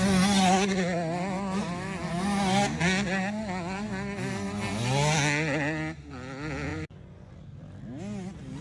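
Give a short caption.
Several motocross bike engines revving, with pitch rising and falling as they accelerate and shift.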